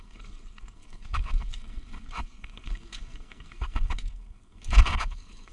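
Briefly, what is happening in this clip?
Mountain bike descending a dirt trail covered in dry leaves, heard from a helmet-mounted camera: the tyres roll and crunch over the ground while the bike rattles.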